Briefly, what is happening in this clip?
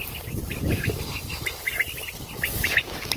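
Small birds chirping with many short, repeated high calls, over the rumble of a handheld phone moving through grass.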